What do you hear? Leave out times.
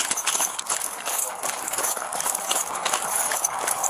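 Body-worn camera jolted as the wearer runs over gravel and grass: rapid, irregular footfalls with gear and the camera knocking on every step, over a steady rushing noise.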